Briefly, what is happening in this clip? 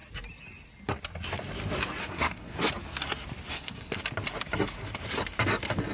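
A BMW F11's plastic lower dashboard trim panel being handled and offered up under the glovebox.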